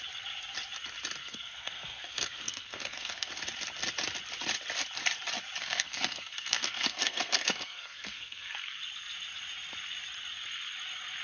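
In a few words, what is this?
rattle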